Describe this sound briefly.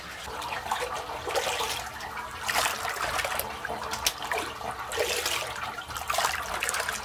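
Watery sprouted-wheat (malt) mash being squeezed by hand and ladled with a mug through a cloth strainer, the liquid splashing and pouring into the pot below.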